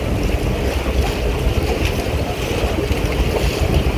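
Waterfront harbour ambience: wind buffeting the microphone over a steady low rumble and hiss.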